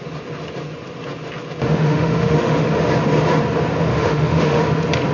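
Steady low mechanical hum of a kitchen appliance, which steps up in level about one and a half seconds in. A few light, sharp clicks of metal tongs handling sliced beef against a ceramic plate come later on.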